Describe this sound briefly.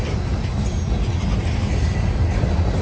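Freight cars rolling past at speed: a steady rumble and clatter of steel wheels on the rails.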